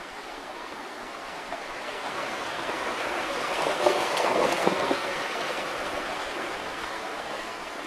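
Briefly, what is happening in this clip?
Shallow river water running and rippling over rocks in a steady rush.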